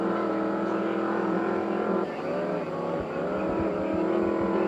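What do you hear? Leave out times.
Six-litre race boat's engine running at speed, heard from a distance.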